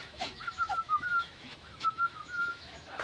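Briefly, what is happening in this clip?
A person whistling a wavering tune in short notes.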